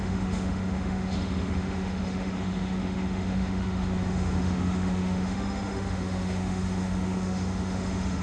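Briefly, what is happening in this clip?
Diesel engines of a tipper dump truck unloading dirt and an old Komatsu crawler bulldozer working beside it, running steadily with a constant low hum.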